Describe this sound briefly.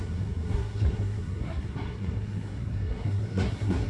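Hankyu Kyoto Line electric train running, heard from inside the passenger car as it pulls into a station: a steady low rumble with irregular clicks of the wheels over the rails.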